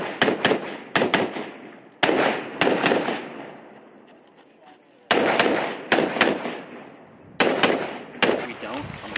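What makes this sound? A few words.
rifle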